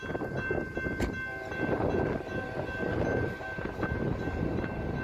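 Freight train running through a grade crossing: a continuous rumble and rattle of the cars, with a steady high ringing tone carried over it.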